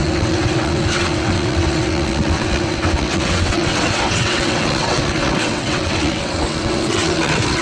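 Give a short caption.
Vacuum cleaner running with a steady whine as its hose sucks dirt and debris off a car's floor carpet, grit clicking and crackling up the hose.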